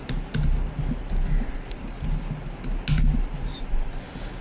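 Typing on a computer keyboard: a run of irregular keystroke clicks as words are entered into form fields.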